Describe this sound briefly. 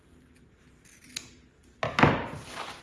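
Shears snipping through black nappa leather, a few sharp cuts.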